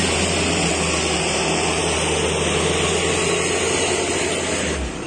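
Isuzu Elf minibus's diesel engine labouring up a steep climb as it passes close by, loud and steady, dropping off somewhat about four and a half seconds in.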